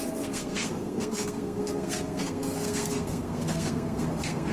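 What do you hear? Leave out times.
Handling noise: scattered light clicks and rustling over a low steady hum in a small room.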